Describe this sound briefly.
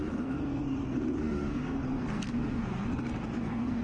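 Racing engines revving hard, their pitch climbing and dropping again and again as they accelerate and back off, with more than one engine heard at once at times.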